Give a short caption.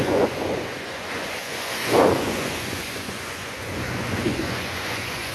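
High storm waves on the Mediterranean crashing and washing over breakwater rocks, with wind buffeting the microphone. The surf swells and falls in surges.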